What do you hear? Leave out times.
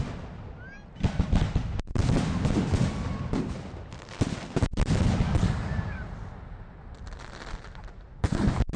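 Aerial firework shells bursting in rapid volleys.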